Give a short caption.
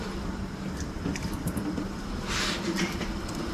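Kitchen room sound: a steady low hum with a few light clicks and knocks of kitchenware being handled.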